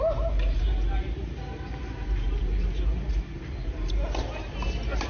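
Wind buffeting the phone's microphone with a heavy low rumble, over faint voices, then two sharp tennis-ball strikes about a second apart near the end.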